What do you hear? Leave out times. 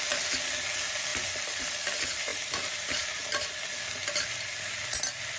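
Raw mutton and whole shallots sizzling in hot oil in a pressure cooker, searing just after going in, as a perforated metal ladle stirs them with irregular scrapes and clicks against the pot.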